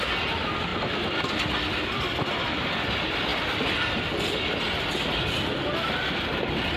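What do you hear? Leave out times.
Running noise of a moving passenger train heard from an open coach doorway: a steady rumble of the wheels on the track.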